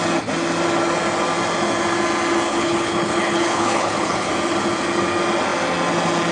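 Immersion blender switched on just after the start and running steadily with a constant motor hum, pureeing a hot cooked peach and strawberry mixture in a pan.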